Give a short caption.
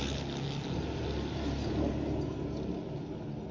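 Twin jet engines of a Royal Air Maroc Boeing 737 running at taxi power.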